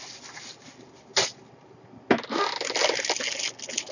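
A short knock about one and a half seconds in, then the plastic bag around a jersey crinkling for about a second and a half as it is handled, with a few faint crackles after.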